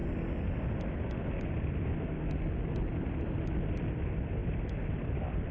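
Steady rush of wind over the microphone of a motorcycle moving at road speed, with the engine running underneath.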